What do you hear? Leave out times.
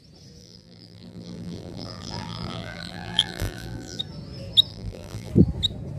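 Minivet (mantenan) singing.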